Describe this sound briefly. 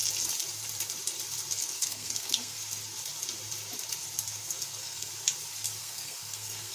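Dhokla pieces shallow-frying in oil with mustard seeds in a nonstick pan: a steady sizzle with scattered small clicks and pops as the pieces are turned. A steady low hum runs underneath.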